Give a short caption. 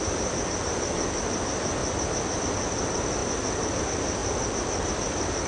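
Crickets trilling in one continuous, even, high-pitched drone.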